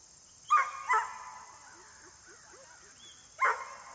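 Dog barking: two quick pairs of sharp barks, one about a second in and one near the end.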